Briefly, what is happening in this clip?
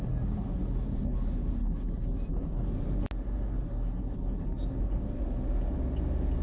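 Car driving along a road: a steady low rumble of engine and tyre noise, heard from inside the car.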